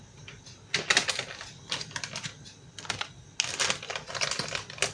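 Foil-lined packet of ground ginger crinkling and rustling as it is picked up and handled: a run of sharp crackles starting about a second in, a short lull, then more crackling from about three and a half seconds.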